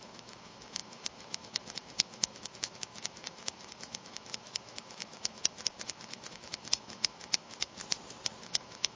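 A Cherry MX Red linear keyboard switch pressed over and over in quick succession: quiet, light plastic clacks, about seven a second, with no switch click because the switch is linear.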